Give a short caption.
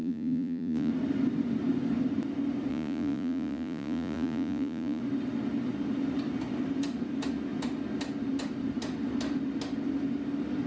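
Propane gas forge burner running steadily.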